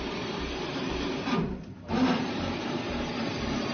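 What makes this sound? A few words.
grain mill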